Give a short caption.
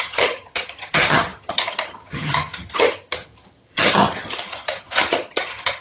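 A Nerf foam-dart blaster being primed and fired again and again: a run of sharp clacks and clicks.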